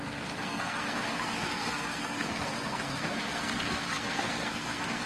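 Pond water churning and splashing around a car's submerged front as the car is dragged up out of the water, over the steady hum of an engine running.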